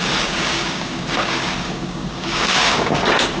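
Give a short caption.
Dry rolled oats pouring from a plastic bag into a glass blender jug, a steady grainy rustling hiss.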